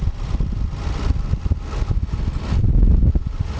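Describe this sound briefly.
Motorcycle engine running at low road speed, with wind rumbling on the microphone.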